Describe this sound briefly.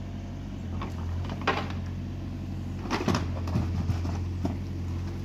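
Mini excavator's diesel engine running with a steady low hum as it digs.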